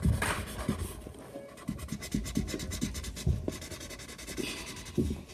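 Felt-tip marker scratching over cardboard in quick, irregular strokes as checkerboard squares are coloured in, with a few soft thumps.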